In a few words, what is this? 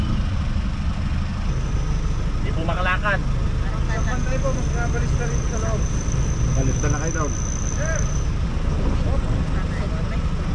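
vehicle engine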